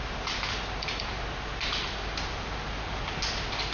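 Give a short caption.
Computer keyboard keys clicking in irregular bursts of quick strokes.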